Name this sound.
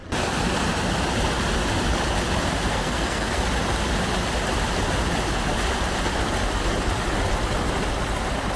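stream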